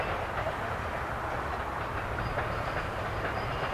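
Loaded grain hopper cars of a freight train rolling past at steady speed: a continuous rumble and rattle of steel wheels on rail.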